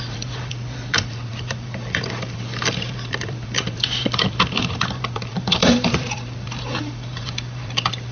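Irregular clicks, taps and knocks of fingers handling a Cogsworth clock figure's case and its open back, busiest in the second half, with one louder knock about five and a half seconds in.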